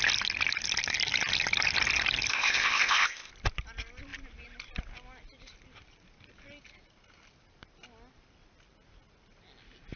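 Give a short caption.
A small seasonal creek trickling faintly, with scattered clicks.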